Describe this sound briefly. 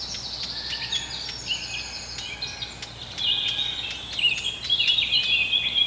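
Morning chorus of songbirds: many birds singing and chirping over one another in short, quick whistled phrases.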